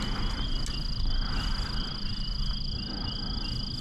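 Evening insect chorus: a steady high trill with a second, pulsing trill a little lower.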